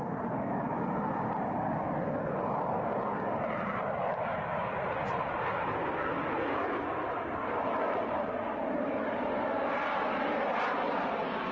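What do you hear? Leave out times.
Loud, steady jet engine noise from a Dassault Rafale fighter flying display manoeuvres.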